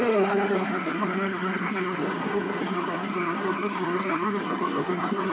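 Train sounds: a steady rumble with a faint, even clatter, as the tail of a steam whistle dies away just after the start.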